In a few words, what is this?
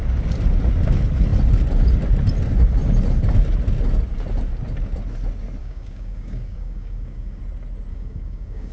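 vehicle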